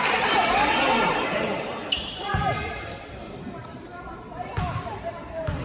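A basketball bounced three times on a hardwood gym floor, dull thumps spread over the second half, as at a free-throw line. Crowd noise dies away over the first couple of seconds, and scattered voices echo in the large gym.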